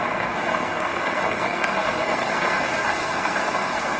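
Battery-driven lure course machine running steadily, its motor pulling the lure line around the rollers, with a faint click a little under two seconds in.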